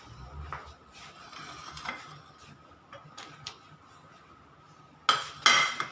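Dishes and utensils clattering in a kitchen: faint knocks, then two sharp clinks close together near the end.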